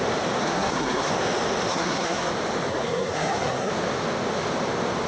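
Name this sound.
ocean surf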